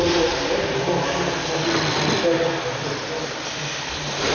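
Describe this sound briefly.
Indistinct voices talking in a gym hall.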